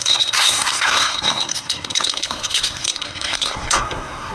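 Metal cartridges and belt links clinking and rattling as ammunition is linked into a belt by hand, a run of short sharp clinks that are densest in the first second or so and then come more sparsely.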